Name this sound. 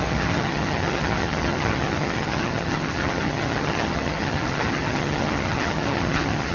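rain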